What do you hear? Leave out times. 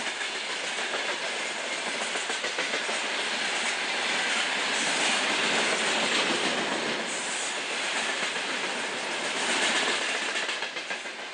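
A train running past on the track: continuous rolling wheel noise on the rails with the clickety-clack of wheels crossing rail joints.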